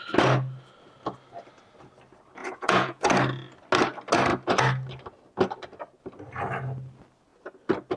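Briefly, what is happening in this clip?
Hard plastic clicks, knocks and rattles of a robotic pool cleaner's housing and filter basket being handled and fitted together, with bumps against a wooden tabletop. The knocks come irregularly, several in quick runs.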